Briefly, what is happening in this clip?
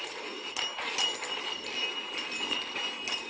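Hard cups clattering and clinking with a jingling ring as they are shuffled around on a hard surface, setting up another round of a find-the-hidden-treat game.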